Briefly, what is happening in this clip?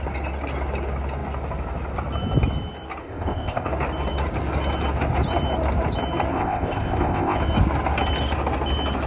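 Engine of a tracked earthmoving machine running steadily as it pushes and levels soil.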